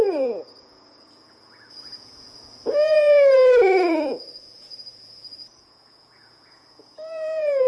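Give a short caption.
Owl calls.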